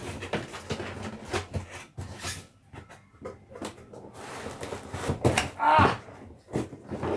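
Cardboard box and packaging being handled and pulled open: irregular rustling, scraping and light knocks, with a short squeaky sound about five and a half seconds in.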